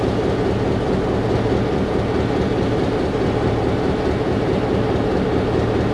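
Nickel Plate Road No. 514's diesel locomotive engine idling steadily, a continuous low drone.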